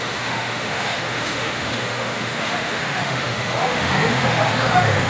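Steady hiss of rain with indistinct voices, which get louder about three and a half seconds in.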